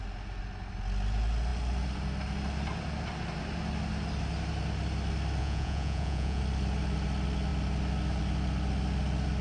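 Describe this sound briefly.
Caterpillar D4H crawler bulldozer's diesel engine running steadily under load as the dozer pushes a blade of earth.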